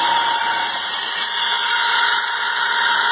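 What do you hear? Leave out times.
Small electric motor turning a homemade rig of white plastic pulley wheels, running steadily with a whir and a light rattle.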